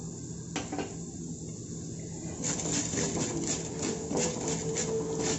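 Wooden spatula stirring dry-roasting coriander seeds, dal and peppercorns in a clay pot. The strokes scrape and rattle the grains against the pot, in a run of about three a second through the second half, after a single light tick about a second in.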